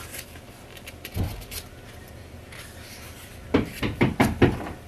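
Hammering from roof repair work: one dull knock about one and a half seconds in, then a quick run of four or five knocks near the end.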